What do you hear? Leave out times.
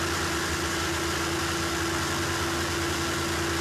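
Rolls-Royce Merlin V-12 of the P-51 Mustang air racer heard from inside the cockpit: a loud, steady drone with one strong hum, running at an even power setting.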